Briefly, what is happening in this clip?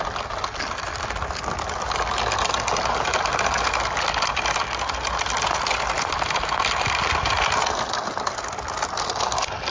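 Toy RC monster truck's small electric motor and plastic gearbox whirring as it drives, with a grinding, ratchet-like chatter.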